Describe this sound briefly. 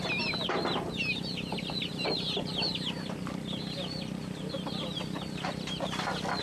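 A dense chorus of many small birds chirping, each call a short high note that falls quickly in pitch, over a steady low hum.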